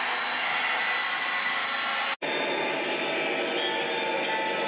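O scale MTH model diesel locomotive running, its onboard speaker playing a Proto-Sound 3.0 sound file taken from an EMD SD40-2, a steady diesel engine sound together with wheel noise on the track. The sound cuts out for an instant about halfway through and then comes back.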